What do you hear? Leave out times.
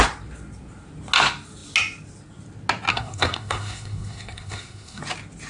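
Hand screwdriver turning small screws out of a carbon monoxide alarm's plastic case.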